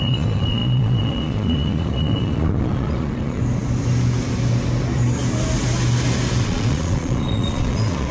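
Sydney Trains Waratah A-set electric train at the platform: a steady high door-warning tone sounds and stops, the doors shut with a short thud a bit under three seconds in, and the train starts to pull away. A high hiss builds and swells over the steady low hum of the train's equipment.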